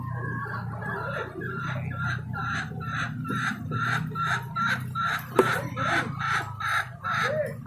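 A bird calling over and over in short calls, about three a second, growing louder through the middle, with one sharp click about five and a half seconds in.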